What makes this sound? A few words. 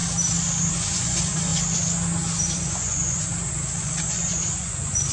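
insects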